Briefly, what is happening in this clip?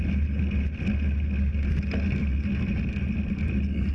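Mountain bike riding fast over a rough, leaf-covered dirt trail, heard through a bike-mounted camera: a steady heavy rumble of wind and tyre noise, with scattered knocks and rattles from the bike over bumps.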